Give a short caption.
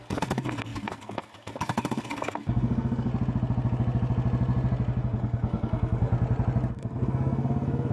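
Exhaust note of a 1959 Royal Enfield Bullet G2's single-cylinder four-stroke engine, a steady run of evenly spaced firing pulses.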